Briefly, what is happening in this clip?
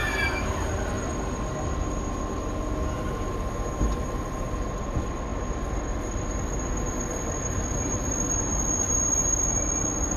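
TGV Duplex double-deck high-speed train rolling slowly alongside the platform, with a steady rumble from the wheels on the rails.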